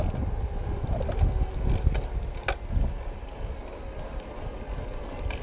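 Wind buffeting the microphone of a bicycle riding uphill, with a faint steady hum from the SK3 5065 motor's friction drive. There is a sharp click about two and a half seconds in and two more near the end.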